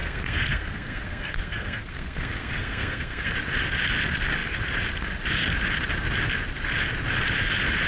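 Wind rumbling on the microphone and the scuffing and rustling of walking on a stony trail, with a sharp click about one and a half seconds in.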